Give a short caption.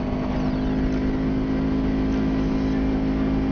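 Yamaha R1's inline-four engine running at steady revs on the move.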